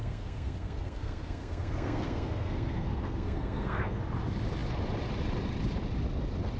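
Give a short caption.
Motorcycle engine running steadily while riding, with the rush of wind and road noise.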